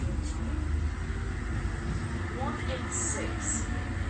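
Steady low rumble of a moving road or rail vehicle heard from inside, with one sharp knock right at the start.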